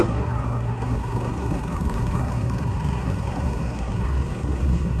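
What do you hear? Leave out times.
Toyota Granvia's 3.0 L 1KZ-TE turbo diesel idling with a steady low rumble. A few sharp clicks and knocks sound over it.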